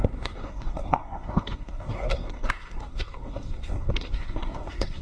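Close-miked mouth sounds of a person chewing a mouthful of rice and braised vegetables: a quick run of small wet smacks and clicks. A metal spoon is also worked through the rice on the plate.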